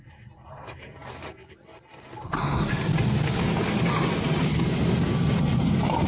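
Loud thunderstorm noise, wind buffeting the microphone with rain, cutting in suddenly about two and a half seconds in after a quieter start.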